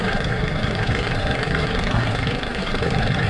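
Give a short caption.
John Deere 4200 compact tractor's three-cylinder diesel engine idling steadily.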